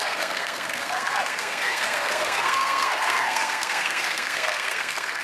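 Audience applauding and laughing after a punchline, the applause swelling at once and tapering off near the end.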